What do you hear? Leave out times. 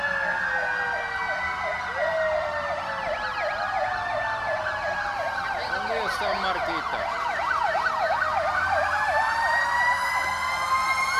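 Several fire engine sirens sounding at once, their wails sliding up and down over each other.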